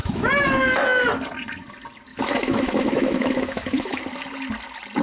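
A toilet flushing, water rushing through the drain pipe for a few seconds. It is preceded about half a second in by a short, loud, high-pitched cry.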